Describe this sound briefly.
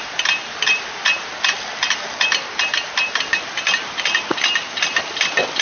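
Rain gun sprinklers running.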